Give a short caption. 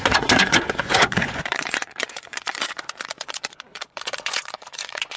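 Thin clear plastic clamshell food container handled close to the microphone, giving a run of clicks and crackles.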